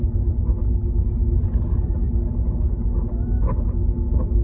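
Steady low rumble with a constant mechanical hum of two steady tones, plus a couple of faint clicks about three and a half seconds in.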